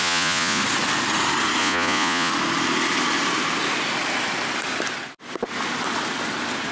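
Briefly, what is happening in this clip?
Steady hiss of rain falling.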